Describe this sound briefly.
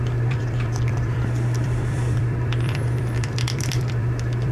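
Small plastic clicks and taps of action-figure parts being handled as a shield is worked into a figure's hand, over a steady low hum.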